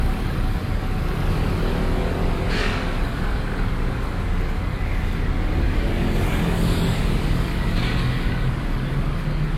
Zhongshan N. Rd., Taipei City - Standing on the roadside
Standing on the roadside, Traffic Sound, Opposite the building under construction
Sony PCM D50+ Soundman OKM II
Taipei City, Taiwan